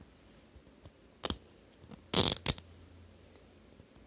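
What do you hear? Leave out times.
Plastic wrapper on a Mini Brands capsule ball crinkling and tearing in a handful of short bursts as fingers pick at it.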